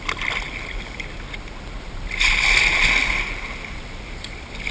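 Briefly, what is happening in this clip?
Kayak paddle strokes in calm water.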